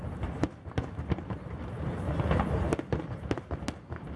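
Aerial firework shells bursting in a dense, irregular string of sharp bangs and cracks over a continuous low rumble, busiest about halfway through.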